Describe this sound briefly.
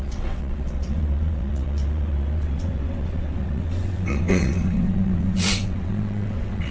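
Container crane machinery heard from inside the operator's cab: a steady low drone from the hoist and trolley drives, whose hum shifts in pitch as the spreader is raised and the trolley travels.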